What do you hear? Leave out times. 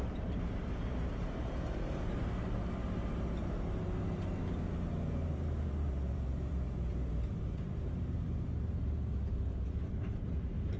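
Rover SD1 race car's engine heard from inside the cabin at speed.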